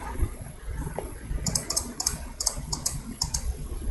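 Computer mouse clicked in a quick run of about ten sharp clicks, starting a little under two seconds in and lasting about two seconds.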